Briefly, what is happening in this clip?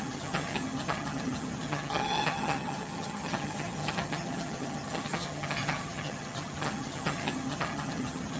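Train carriages rolling past.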